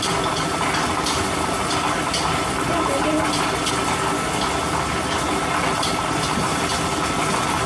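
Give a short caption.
Floured chicken drumsticks deep-frying in hot corn oil: a steady sizzle dotted with frequent small crackles and pops. A faint steady hum runs underneath.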